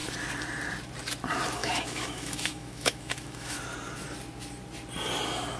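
Near quiet: room tone with a steady low hum, a few faint soft swishes, and two small ticks about three seconds in.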